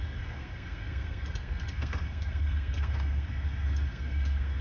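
Irregular taps and clicks on a computer keyboard, a few a second from about one and a half seconds in, over a steady low hum.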